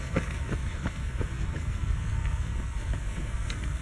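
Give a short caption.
Outdoor ambience with a steady low rumble.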